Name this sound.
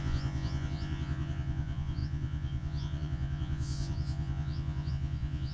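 engine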